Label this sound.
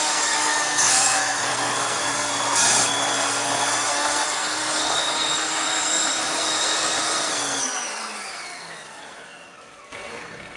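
table saw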